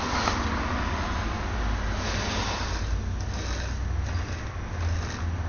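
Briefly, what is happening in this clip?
Model train running on sectional track.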